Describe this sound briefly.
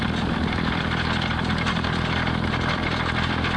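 Kioti DK40se tractor's diesel engine and rear-mounted MK Martin PTO snowblower running steadily while throwing snow.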